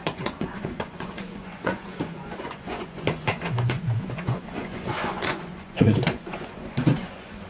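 Cardboard jigsaw puzzle pieces being handled and pressed into place on a wooden tabletop. They make scattered light taps and clicks, with a few louder knocks.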